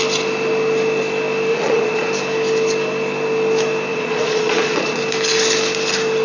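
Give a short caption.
Origami paper being folded and creased by hand: scattered soft rustles and crisp crackles.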